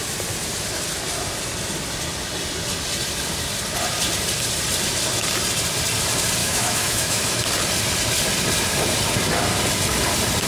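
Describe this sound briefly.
QJ-class 2-10-2 steam locomotive hissing steam as it runs toward and past the listener with a coal train, getting steadily louder as it nears.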